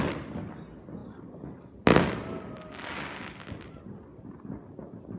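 Fireworks going off: two loud bangs about two seconds apart, each fading out with an echo, followed by about a second of crackling hiss.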